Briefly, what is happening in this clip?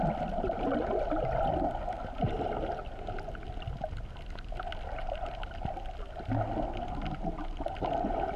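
Muffled underwater water sound picked up through a GoPro's waterproof housing while snorkelling just below the surface: sloshing and swirling water that rises and falls in slow surges.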